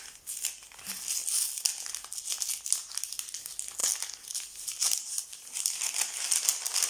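Paper and plastic wrapping rustling and crinkling as packets of scrapbooking supplies are unwrapped by hand: irregular rustles with small clicks, no pause.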